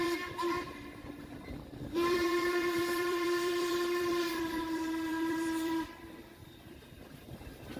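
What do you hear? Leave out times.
The steam whistle of 1309, a 1949 Baldwin 2-6-6-2 articulated locomotive, blowing the grade-crossing signal: two long blasts, a short one and a final long one, several tones sounding together. Under it runs the clatter of the train rolling on the rails.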